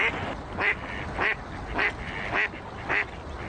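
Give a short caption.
Ducks calling.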